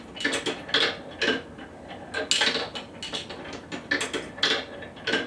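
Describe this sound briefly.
Steel marbles on a wooden multi-rail escapement marble run: the escapement gates click as they release marbles one at a time, and the marbles roll and clack down the wooden rails and into the collection tray.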